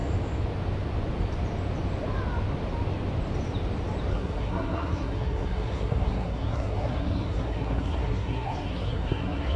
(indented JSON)
{
  "title": "Auenheim, Niederaußem power plant - ambience near cooling towers",
  "date": "2011-05-25 20:05:00",
  "description": "hum and noise from inside the the power plant and cooling towers",
  "latitude": "50.99",
  "longitude": "6.66",
  "altitude": "81",
  "timezone": "Europe/Berlin"
}